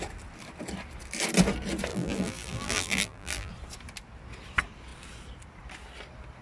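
Close-up rustling, scraping and knocking from things being handled, busiest in the first half, with one sharp click about four and a half seconds in.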